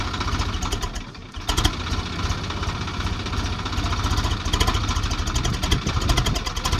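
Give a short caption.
Swaraj 744 XT tractor's three-cylinder diesel engine running while the tractor sits with its tyres sunk in sand.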